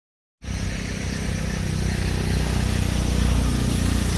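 Dead silence, then about half a second in a steady low rumble cuts in abruptly with an even hiss above it, and holds.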